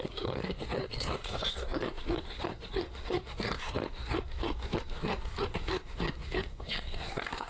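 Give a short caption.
Hard clear ice, frozen in a plastic water bottle, being bitten and chewed close to the microphone: a rapid, unbroken run of crunching and cracking.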